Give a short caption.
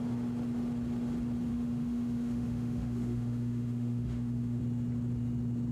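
Cabin sound of an ATR 42-600 turboprop on its takeoff roll.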